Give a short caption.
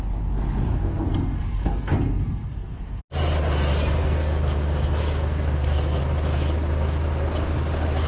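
Heavy diesel engines of a bulldozer and dump trucks working steadily.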